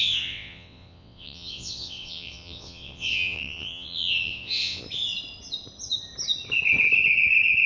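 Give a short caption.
Caged songbirds singing long, varied phrases of clear whistles, trills and buzzy notes, broken by short pauses.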